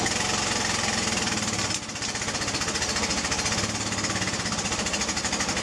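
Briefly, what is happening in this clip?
Boat motor running under way across choppy water, mixed with rushing water and wind on the microphone.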